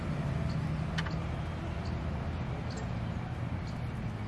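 Outdoor ambience: a steady low rumble with a few faint ticks and one brief high chirp about a second in.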